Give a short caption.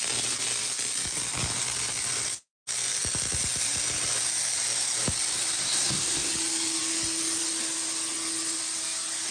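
Tesla coil running.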